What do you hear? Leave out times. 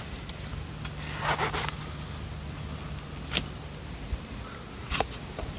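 Half Face Blades chef's knife slicing through watermelon, with scattered sharp taps and clicks of the blade against a wooden cutting board. A faint high-pitched pulsing drone carries on in the background.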